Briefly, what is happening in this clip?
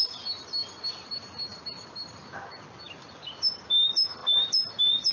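Recording of a great tit singing.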